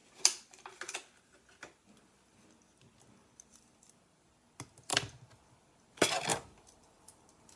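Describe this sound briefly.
Toy packaging being torn open and handled.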